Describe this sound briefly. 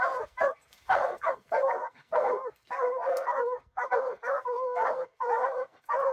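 Walker coonhounds barking treed at the base of a tree, a fast, steady run of loud barks from more than one dog. It is the tree bark that tells the hunters a raccoon has been run up the tree.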